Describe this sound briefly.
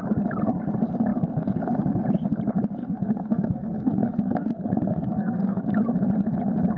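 Underwater wet stick-welding arc, fixing a sacrificial anode to a marina structure. After a few scattered knocks.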